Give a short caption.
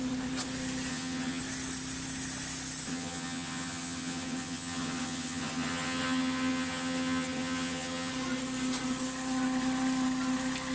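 Concrete poker vibrator running with a steady, high-pitched hum while it consolidates freshly poured concrete.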